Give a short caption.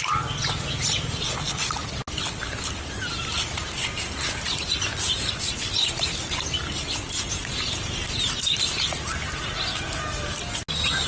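Water splashing and trickling in a stainless steel bowl as a piece of raw beef is rubbed and rinsed by hand.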